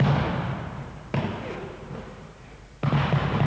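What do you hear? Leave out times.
Aikido throws and breakfalls.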